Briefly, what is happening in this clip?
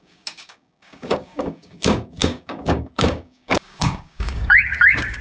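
Modular circuit breakers in a home breaker box switched off one after another: a run of sharp single clicks.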